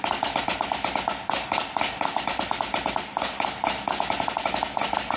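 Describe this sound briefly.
Snare drum played with sticks: a steady pattern of double strokes, loud accents among softer notes, gradually speeding up until the strokes run close together.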